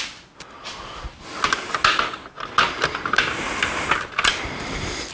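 Small hand tools clattering and clicking as someone rummages through a toolbox looking for a razor blade: a run of irregular sharp clicks and rattles, busiest in the middle.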